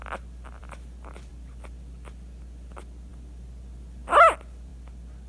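An eight-day-old Scottish Terrier puppy gives one short, high squeak in its sleep about four and a half seconds in. The squeak rises and falls in pitch.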